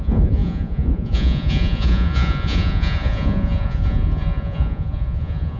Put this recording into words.
temple fair, Walking on the road